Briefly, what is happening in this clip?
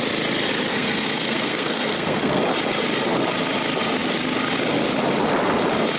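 Bolens garden tractor engine running steadily while the tractor drives along.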